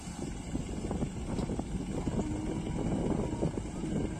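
Tractor diesel engine running loud and steady with a fast low chug, working under the load of a trolley.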